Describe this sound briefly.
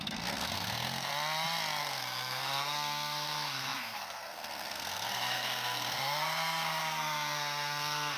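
Stihl two-stroke chainsaw cutting a hole straight down through pond ice, its engine revving up and easing off again and again as the chain bites in.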